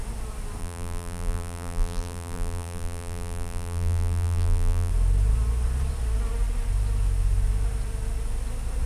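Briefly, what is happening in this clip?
An insect buzzing steadily close to the microphone, its pitch wavering slightly.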